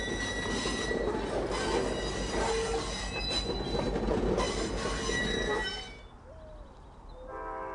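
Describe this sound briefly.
An F40PHM-2C diesel-electric locomotive and its passenger train rolling by, a heavy rumble with high-pitched wheel squeal from the rails.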